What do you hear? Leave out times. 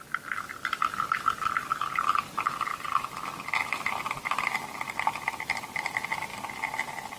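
Espresso running from a bottomless portafilter on a La Marzocco Linea Mini into a cup, a crackling, sputtering trickle.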